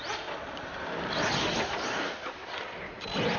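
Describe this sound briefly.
Electric RC monster truck, an Arrma Kraton V2 with a Hobbywing Max6 brushless system, driving hard on asphalt and grass: the motor whine rises and falls with the throttle over tyre noise, with several sharp knocks from landings or hits.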